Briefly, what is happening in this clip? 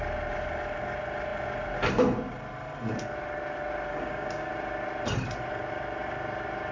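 A machine hums steadily.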